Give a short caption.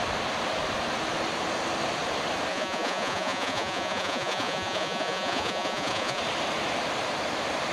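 Steady rushing of floodwater flowing across and beside a road, a continuous even noise.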